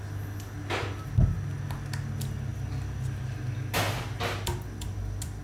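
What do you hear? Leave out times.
Gloved hands handling thin spring roll wrappers on a table.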